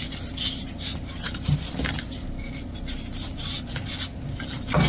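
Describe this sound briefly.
Knife scraping through green garlic stalks as they are split lengthwise at the stem ends on a plastic cutting board, in faint irregular strokes with rustling of the stalks being handled.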